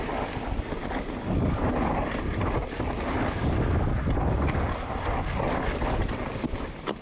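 Mountain bike running fast down a loose, dusty dirt trail: tyres churning and skidding through dry soil and the bike rattling, with wind rushing over the microphone. A couple of sharp knocks come near the end.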